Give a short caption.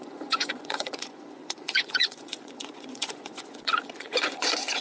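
Crackling and crinkling of plastic shrink wrap being peeled off a folded cardboard game board, in scattered sharp clicks with a few small squeaks.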